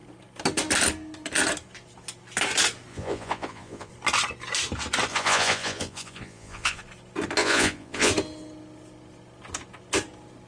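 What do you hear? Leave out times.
Mechanical piano-key transport buttons on an Aristona AR9147A cassette deck, a rebadged Philips N2509, clicking and clunking as they are pressed and latch, with handling knocks. The clicks come irregularly, some in short clusters, over a faint steady hum.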